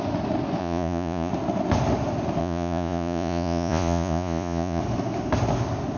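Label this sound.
fireworks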